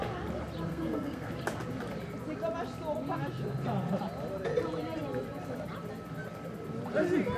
Carrer Sta. Margalida, Tárbena, Alicante, Espagne - Tàrbena - Espagne - Piscine Municipale Ambiance
Tàrbena - Province d'allicante - Espagne
Piscine Municipale
Ambiance
ZOO F3 + AKG C451B